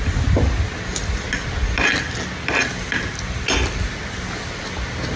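Chewing and mouth smacking of a man eating chicken and rice with his fingers: short clicks and smacks, a cluster right at the start and then scattered ones up to about three and a half seconds in, over a low steady hum.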